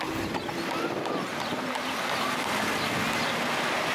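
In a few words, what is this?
horse hooves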